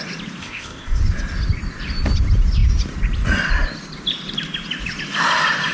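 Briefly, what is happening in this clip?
Small birds chirping and calling in short, quick notes.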